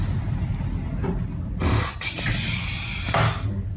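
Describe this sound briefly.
Low steady hum inside a moving lift car.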